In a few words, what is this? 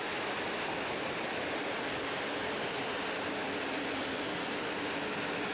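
train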